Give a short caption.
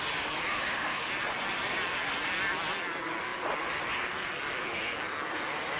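Several motocross bikes racing on the course, their engines revving up and falling back as they pass through the turns.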